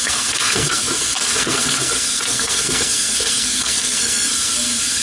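Hot water running from a kitchen tap in a steady hiss, left on to warm an ice cream scoop. Sharp clicks and knocks of containers being handled come over it in the first half.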